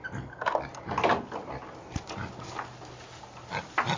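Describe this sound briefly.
Several short animal calls from the farm animals.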